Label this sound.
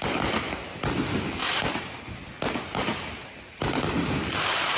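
fireworks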